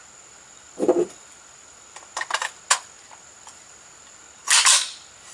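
Mechanical clicks and clacks of a suppressed Ruger 10/22 rifle being handled after its magazine has run empty. A few small clicks come around the middle, then one much louder sharp double clack a little before four and a half seconds in.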